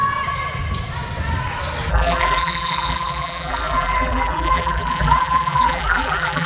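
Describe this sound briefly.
Volleyball rally in a large gym: sharp hits of the ball and shoes on the hardwood court, under constant voices of players and spectators calling and cheering.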